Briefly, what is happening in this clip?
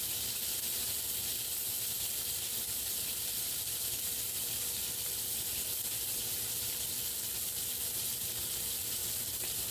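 Steak searing in a smoking-hot cast iron skillet: a steady, loud sizzle of fat and juices on high heat, the final sear of a reverse-seared steak.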